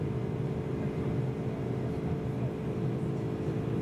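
Boeing 747-400's General Electric CF6 turbofan engines heard from inside the cabin in climb after take-off: a steady, loud drone, a hum of several even tones under a broad rush of air and engine noise.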